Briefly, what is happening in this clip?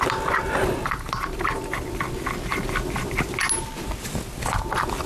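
Socket ratchet wrench clicking in quick runs as the rotor bolts of a stainless steel lobe pump are backed off, with a few dull knocks in between.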